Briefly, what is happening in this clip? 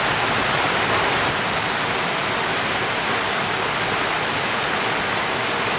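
Steady monsoon rain falling on leaves, an even hiss of many drops.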